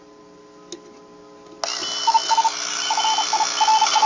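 A Splinter 40-meter direct-conversion ham transceiver being switched on: a click about a second in, then under two seconds in its speaker suddenly comes alive with band hiss and Morse code signals beeping, one strong mid-pitched station keying dots and dashes and a fainter higher one.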